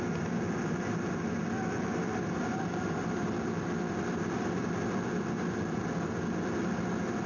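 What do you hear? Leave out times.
Steady cabin drone of a Boeing 747-400's turbofan engines running at low power on the ground, heard from inside the passenger cabin, with several held tones and no rise in power.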